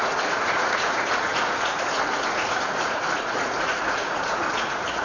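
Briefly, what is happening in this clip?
Audience applauding.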